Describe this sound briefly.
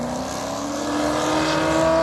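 Drag cars' engines running with a deep, steady low rumble in the staging lanes.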